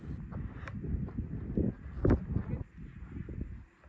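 Wind buffeting the microphone in uneven gusts, with one short sharp thump a little past halfway.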